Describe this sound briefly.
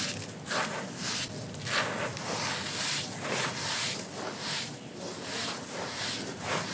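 Dry, black, grainy crumbly material being scooped and crushed by bare hands: a continuous gritty crunching and rustling of loose grains.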